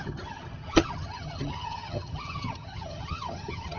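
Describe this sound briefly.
Spinning reel being cranked against a heavy fish on a bent rod: a faint wavering whir over a low rumble.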